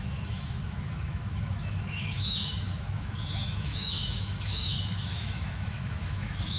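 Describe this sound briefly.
Birds chirping in many short, repeated high calls, over a thin steady high insect drone and a constant low rumble.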